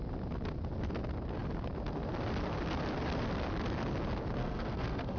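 Strong wind buffeting the microphone on the deck of a sailing ship under way in rough sea: a loud, steady rushing with frequent crackling gusts.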